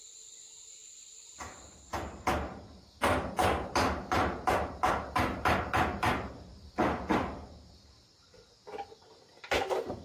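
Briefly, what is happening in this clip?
Hammer driving nails into corrugated metal roof sheeting.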